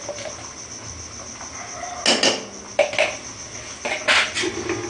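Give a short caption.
A metal spoon clinking and scraping against a glass ghee jar and a kadai as ghee is spooned into a little hot mustard oil and stirred. About a dozen sharp clinks come scattered through.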